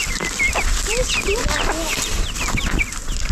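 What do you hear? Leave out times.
A flock of domestic chickens clucking as they forage.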